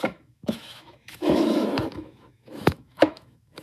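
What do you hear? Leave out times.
Camera handling noise: irregular knocks, sharp clicks and short rubbing scrapes as the camera is moved and repositioned because it won't stay in place.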